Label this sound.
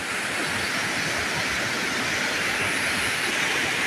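river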